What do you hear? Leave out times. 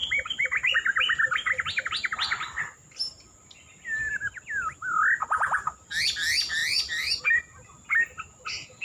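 White-rumped shama singing: bursts of varied, rich whistled phrases and fast trills, broken by short pauses, over a steady high-pitched whine.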